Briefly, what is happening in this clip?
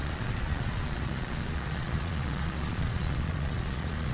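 Kenworth T350's Cummins ISC diesel engine droning steadily as the truck drives on a wet motorway, heard inside the cab, over a hiss of heavy rain and tyre spray.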